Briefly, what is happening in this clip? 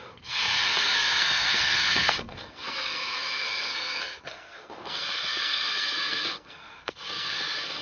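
Canoe flotation airbags being blown up by mouth.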